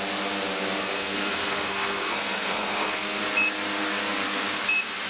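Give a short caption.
Quadcopter's brushless motors and propellers hovering in altitude hold: a steady whine of several close pitches over a rushing hiss, wavering only slightly as the flight controller keeps the height.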